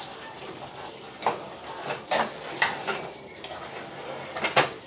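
A utensil scraping and clinking against a stovetop pan as pieces of soy chick'n patty are stirred and broken up, with several sharper clinks spread through.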